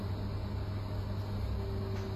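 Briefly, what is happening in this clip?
A steady low mechanical hum.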